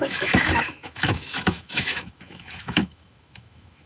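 Metal spoon scraping and clicking against a plastic mixing bowl as sticky slime is worked loose from the bowl's sides: a series of short scrapes over about three seconds.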